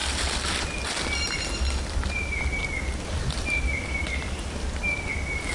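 Bare feet crunching on dry leaf litter, loudest about a second in and near the end. Between the steps a bird repeats a short, slightly falling whistled call four times, about every second and a half.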